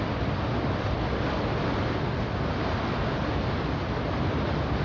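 Steady rush of churning water and wind, with a low rumble beneath, from a cross-channel ferry departing port. No siren or clatter here; the level holds even throughout.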